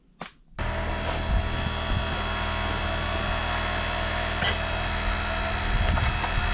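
Electric log splitter's motor starting about half a second in and running with a steady hum, with a few sharp knocks over it as a log is set on the machine.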